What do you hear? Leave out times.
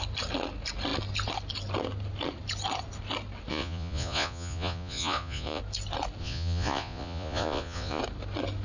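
A person biting and chewing a round disc of frozen ice: a dense, irregular run of sharp cracks and crunches, with a steady low hum underneath.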